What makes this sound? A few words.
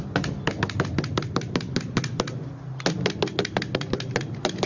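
hammering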